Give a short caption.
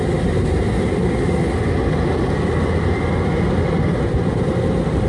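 Kubota DC-105X rice combine harvester running steadily under load as it cuts rice, a constant engine and machinery drone.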